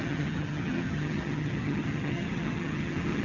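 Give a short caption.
Many small Motom moped engines running together in a crowd, a steady blended drone.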